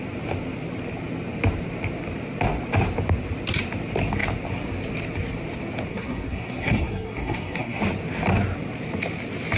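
Cardboard box and plastic packaging handled by hand as a gorilla tripod is unboxed: irregular taps, scrapes and crinkles as the box is opened and the tripod in its plastic sleeve is pulled out.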